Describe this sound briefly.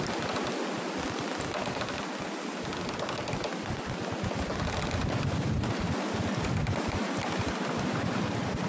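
Winter ambience of dense, fine crackling over a steady rushing hiss of wind.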